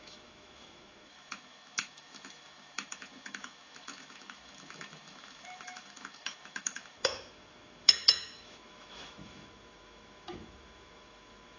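A fork stirring beaten eggs with grated cheese and ham in a glass bowl, clicking irregularly against the glass, then two louder ringing clinks on the glass bowl a little past halfway.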